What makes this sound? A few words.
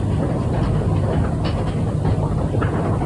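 room tone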